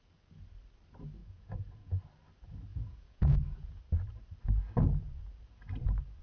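Irregular knocks and thumps against a small boat's hull and deck, with two sharp bangs about three and four and a half seconds in.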